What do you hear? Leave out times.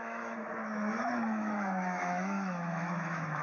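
A 1996 Renault Mégane FN3 rally car's four-cylinder engine revving hard at stage speed.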